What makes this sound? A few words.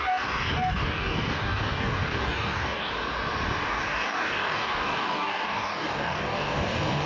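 jet engine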